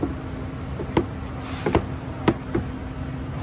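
Plastic air intake duct being pressed down and seated over a Kia Sportage's battery, making about six sharp plastic clicks and knocks at uneven intervals over a steady low hum.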